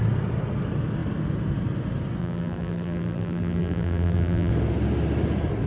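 Toyota LandCruiser 70-series ute driving slowly across beach sand: a steady low engine hum under a rushing noise, dropping away just before the end.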